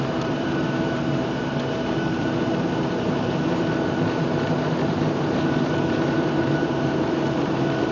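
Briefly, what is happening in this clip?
Cabin noise of a Boeing 737-800's CFM56 jet engines running at low power as the airliner taxis, heard from a window seat beside the wing.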